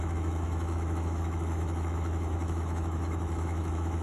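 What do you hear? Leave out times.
Minneapolis-Moline GB diesel tractor engine running steadily while the tractor drives along, heard from the driver's seat.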